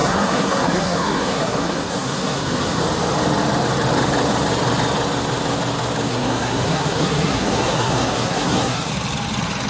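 Single-engine propeller aircraft engine running steadily as the light plane taxis, its sound easing off near the end.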